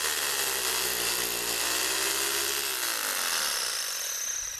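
Electric rotary hammer drill boring a hole into a masonry wall, running steadily. About three seconds in the bit comes free and the drill runs on unloaded, with a high whine that slowly falls until it stops near the end.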